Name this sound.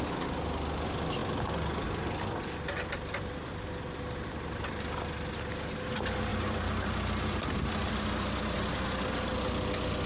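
truck engine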